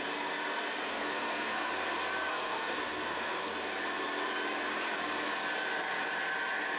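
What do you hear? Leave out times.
1959 Hoover Senior 638 upright vacuum cleaner running steadily while it is pushed back and forth over carpet, its beater bar working the pile.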